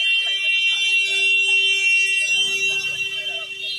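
A loud, steady horn tone held in one long blast, drowning out the voices underneath and easing slightly near the end.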